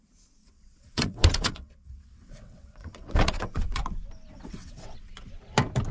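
Chevrolet conversion van's hinged double side doors being unlatched and pushed open: three clusters of sharp clicks and clunks, about a second in, around three and a half seconds in, and near the end.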